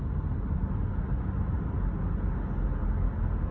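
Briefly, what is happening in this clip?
Steady, deep road and tyre noise of a car driving along a city street.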